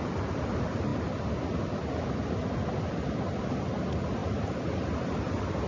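Steady rush of a small mountain trout stream running over boulders and small cascades.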